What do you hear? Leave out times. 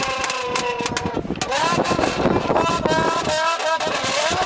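A man's loud voice through a handheld microphone for the first part.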